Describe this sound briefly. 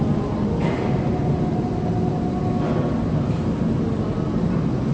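Loud steady industrial shop noise: a continuous machinery rumble with a faint on-and-off whine and a few scattered metallic clicks and knocks.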